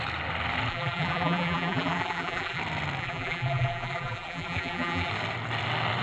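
Engines of several demolition derby cars running together, their pitches rising and falling as the drivers rev them, over a dense steady rumble.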